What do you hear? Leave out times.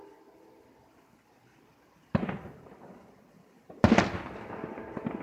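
Fireworks shells bursting with sharp bangs, seven in all, each trailing off.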